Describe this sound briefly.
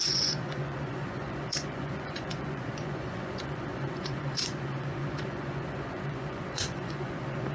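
Poker chips clicking against each other as they are picked up and stacked by hand.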